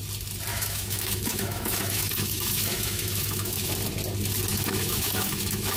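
Kitchen scissors snipping through the plastic wrapping of a bulging kimchi pouch, the plastic crinkling as it is handled: faint, irregular snips and rustles.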